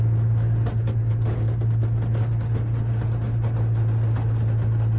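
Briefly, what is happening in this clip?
SnoBear tracked ice-fishing vehicle running across lake ice, heard from inside its cabin.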